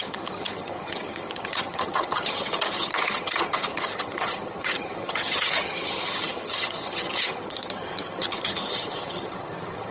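Stickers being peeled off a paper sticker sheet and pressed onto planner pages: irregular small crackles, ticks and taps of paper handling, thinning out near the end.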